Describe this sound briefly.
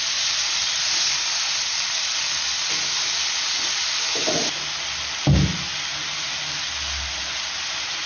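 Marinated beef steak, sliced onions and bell peppers sizzling steadily on a hot Korean barbecue grill pan.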